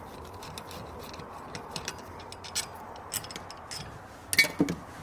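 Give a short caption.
Scattered small metallic clicks and clinks of tools and parts as the main venturis are worked out of a Carter AFB carburetor's aluminum body.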